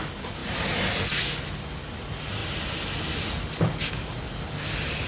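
Felt-tip marker drawing long strokes on paper: two faint scratchy hisses, each about a second long, with a light tap about three and a half seconds in.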